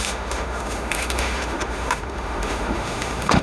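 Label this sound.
car door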